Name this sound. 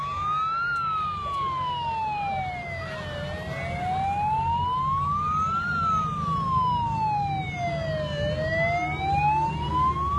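siren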